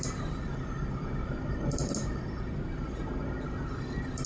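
Computer mouse button clicks in three quick groups about two seconds apart, each group a rapid double click, over faint room tone.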